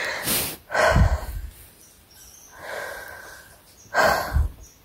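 A person breathing out heavily and sighing close to the phone's microphone, four separate breaths.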